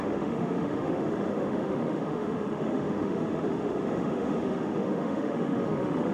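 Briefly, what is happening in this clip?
Steady cabin noise inside an Airbus A320 moving on the ground under jet engine power.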